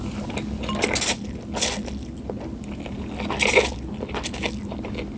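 Noodles in broth being slurped close to the microphone: three loud slurps, about one, two and nearly three and a half seconds in, with light clicks between them.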